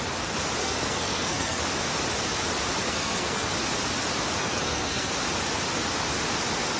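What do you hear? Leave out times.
Steady rush of river water pouring over and below a dam.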